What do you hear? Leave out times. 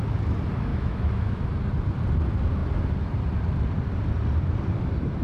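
Street traffic noise heard while driving: a steady low rumble of engines and tyres on the road.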